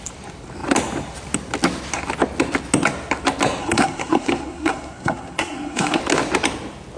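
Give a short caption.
Sharp clicks and clacks from hand tools and fasteners as the push pins and seat bolts come out of a snowmobile's plastic seat.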